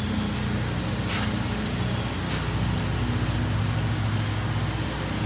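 A steady low machine hum with an engine-like drone that cuts off suddenly near the end.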